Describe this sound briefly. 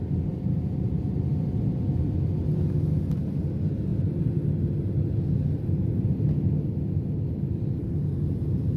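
Steady, loud cabin noise inside an Airbus A320-200 in flight: an even, low roar of engines and airflow.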